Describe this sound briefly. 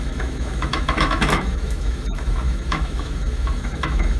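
Small sharp clicks and taps as the parts of a Valken V12 airsoft HPA engine are handled and pressed back into its housing.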